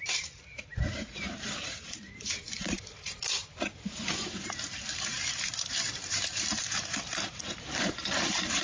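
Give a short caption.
Hands rustling through leaves and seedlings, with scattered sharp clicks and taps.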